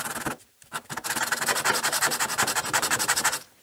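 A small spacer rubbed back and forth on sandpaper to thin it: faint, rapid scratching strokes, with a short scrape at the start and then a steady run from about a second in until shortly before the end.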